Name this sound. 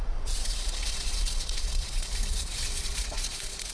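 frying pan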